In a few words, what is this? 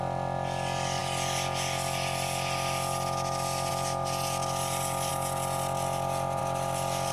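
air compressor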